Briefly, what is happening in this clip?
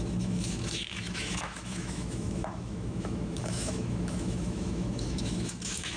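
Paper pages of a large softcover book being turned and smoothed flat by hand, several short rustles and scrapes of paper, over a steady low hum.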